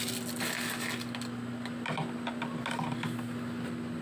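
Light, irregular clicks and taps of makeup pencils knocking together and against a plastic organizer as they are handled and put away, the loudest about two seconds in, with a plastic sleeve rustling about a second in. A faint steady hum runs underneath.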